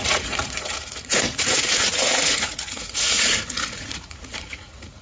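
Thin plastic bag being torn open and crinkled by hand: several sharp rustling tears, the loudest about one and a half seconds in, dying away by about four seconds in.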